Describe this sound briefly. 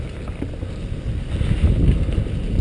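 Wind buffeting the camera microphone on a mountain bike descending singletrack, mixed with knobby tyres rolling over dry fallen leaves and the bike rattling over bumps, with scattered sharp clicks.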